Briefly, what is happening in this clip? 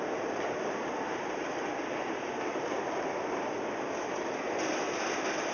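Freight train of boxcars rolling past: a steady rumble and rattle of wheels on the rails.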